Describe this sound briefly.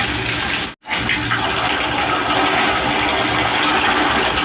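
Tofu slabs frying in hot oil in an electric nonstick frying pan: a steady, dense sizzle and crackle of bubbling oil.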